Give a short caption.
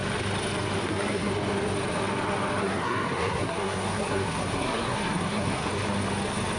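AgustaWestland AW139 helicopter hovering: the steady beat of its main rotor and the even drone of its twin turbine engines, unchanging throughout.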